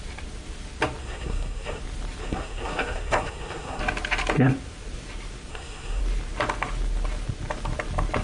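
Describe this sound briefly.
Light scattered clicks and taps of a hand and a budgerigar's feet on a wire birdcage.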